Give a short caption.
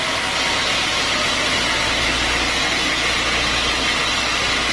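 Home-built band sawmill running, its blade sawing lengthwise through a large log on the carriage: a steady loud mechanical rasp with a constant high tone.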